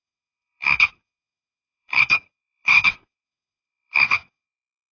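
Red-eyed tree frog calling: short two-part clicking calls, four of them about a second apart.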